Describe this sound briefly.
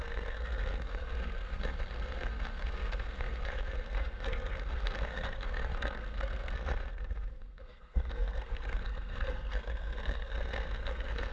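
Battery-powered RC truck driving across beach sand: a loud, steady motor and gear whine mixed with tyre and sand noise, as heard from a camera mounted on the truck.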